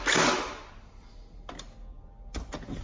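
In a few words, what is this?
airsoft gun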